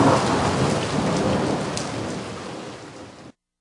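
Thunder rumbling with heavy rain, loudest at the start and fading steadily before cutting off abruptly about three and a half seconds in.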